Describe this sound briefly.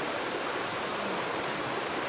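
Mountain stream rushing and splashing over boulders in small cascades, a steady wash of water noise.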